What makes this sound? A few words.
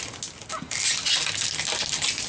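booster pack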